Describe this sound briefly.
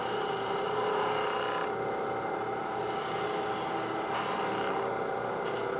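Wood lathe running while a 3/8-inch spindle gouge cuts a bead in a spinning pine spindle. The scraping of the cut comes and goes many times as the gouge is swung across the bead, over the lathe's steady hum.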